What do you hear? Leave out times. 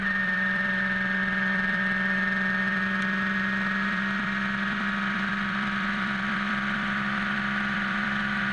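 Vehicle engine pulling through the gears.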